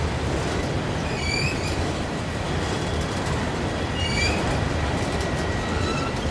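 Freight train of autorack cars rolling past: a steady rumble of steel wheels on the rails, with two brief high wheel squeals, the first about a second in and the second about four seconds in.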